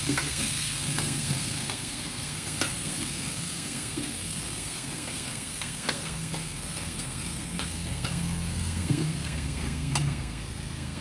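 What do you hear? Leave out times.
Gas wok burner running with a low steady rumble.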